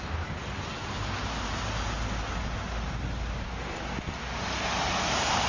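New York City subway D train running at the station: a steady low rumble, with a louder, higher-pitched noise swelling near the end.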